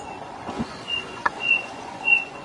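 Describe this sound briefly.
Wild animal calls.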